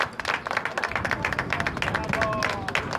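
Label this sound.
referee whistle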